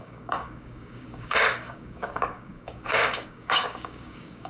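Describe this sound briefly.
Kitchen knife chopping raw sweet potato into chunks on a wooden cutting board.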